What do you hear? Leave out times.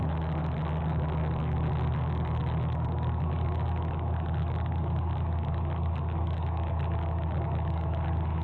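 Motor scooter engine running at a steady cruising speed, heard from on board: a loud, constant low drone with little change in pitch.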